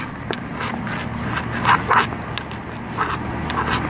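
Rustling and soft clicks from a handheld camera being moved about, over a low steady rumble, with a short burst of rustling about two seconds in.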